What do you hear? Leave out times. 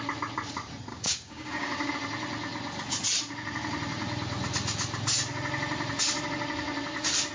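Belt-driven air compressor running steadily.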